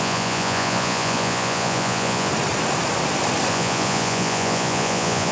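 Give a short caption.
The Bhadra river in flood rushing over a submerged bridge: a steady, even rush of fast water.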